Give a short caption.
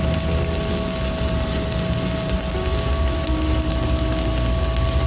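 Stick-welding arc from an inverter welder set to 90 amps, burning a 3.2 mm E6013 rod.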